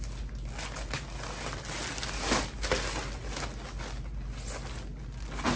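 Clothes and their packaging being handled: rustling and crinkling, with a few sharper crinkles about two and a half seconds in and again near the end.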